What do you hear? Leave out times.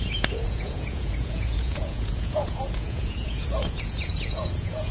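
A steady, high insect trill, like crickets, runs throughout, with scattered short bird chirps and a low background rumble.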